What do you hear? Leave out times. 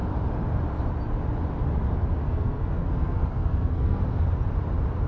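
Steady low outdoor rumble of wind and distant road traffic, with a passing engine's drone that holds one pitch.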